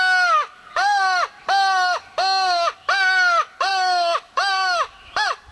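Crow call blown in a run of caws: a long caw ending shortly in, then six caws of about half a second, each dropping in pitch at its end, and shorter, quicker caws near the end. It imitates crows carrying on, the racket crows make when they gang up on a predator such as an owl, hawk or fox.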